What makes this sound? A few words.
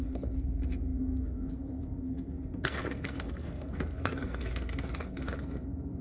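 plastic bag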